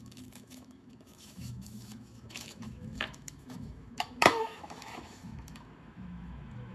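Paper straw wrapper crinkling and tearing as it is pulled off a drinking straw, with several small clicks. A little under four and a half seconds in, one sharp click, the loudest sound, as the straw is pushed through the plastic lid of a fountain-drink cup.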